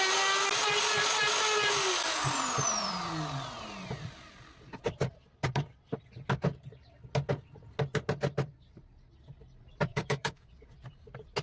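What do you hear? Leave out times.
Electric plunge router cutting a groove along a wooden bed post, its motor whine dipping and rising as the bit bites into the wood.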